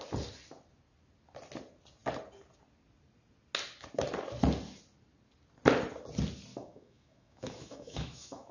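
Paperback comic volumes being handled by hand: covers sliding and volumes set down on a stack, with a soft thump and paper rustle every second or two.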